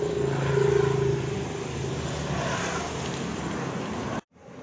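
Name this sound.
engine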